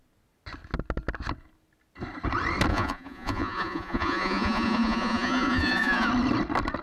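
Electric motor of a small remote-control car whirring as it drives over carpet, with sharp knocks and rattles as it bumps into wooden furniture. It starts under a second in.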